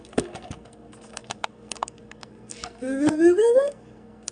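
Spice jars and shakers being picked up and handled: a string of light clicks and knocks, then a short tone rising in pitch about three seconds in, the loudest sound.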